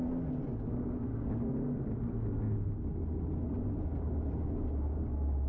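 Ford Ka rally car's engine heard from inside the cabin, under load on a dirt stage over steady road and tyre noise. Its revs fall in the second half as it slows.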